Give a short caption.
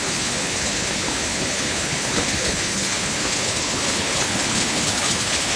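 Steady rushing hiss of falling water from a small waterfall, unchanging throughout.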